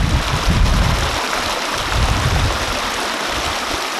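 Shallow mountain creek running steadily over gravel and rocks, with a gusty low rumble of wind on the microphone.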